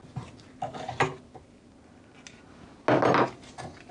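Light metallic clinks of an open-ended spanner against a rusty Škoda 105 front brake caliper and its brake-line fitting, with a louder clatter of metal on metal about three seconds in.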